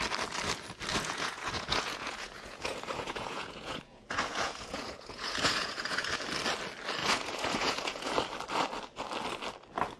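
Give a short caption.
Handling noise: irregular rustling, crinkling and clattering as tools and parts are moved about and a tool bag is rummaged through.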